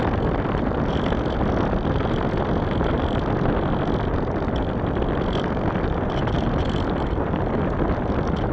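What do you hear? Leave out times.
Steady rushing noise of a small aircraft in flight: wind buffeting the onboard camera's microphone over the drone of its motor, even in level throughout.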